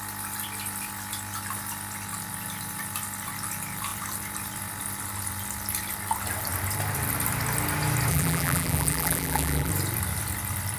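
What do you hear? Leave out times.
Aquarium aerator setup: an air pump hums steadily while air bubbles stream up and burst at the surface of the tank water, a continuous fine bubbling and splashing.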